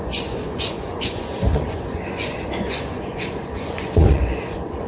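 Felt-tip marker drawing on folded paper, faint short scratchy strokes as whisker lines are drawn. A louder low thump comes about three and a half seconds in.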